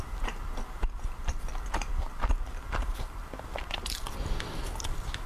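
Close-miked biting and chewing of soft matcha bread with a cream and raisin filling. Irregular mouth clicks and smacks come at an uneven pace.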